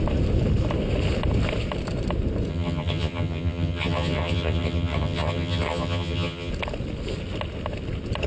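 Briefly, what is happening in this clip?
A mountain bike riding down a dirt and gravel trail: a steady low rumble of tyres on the ground, with frequent sharp rattles and clicks as the bike goes over bumps and stones.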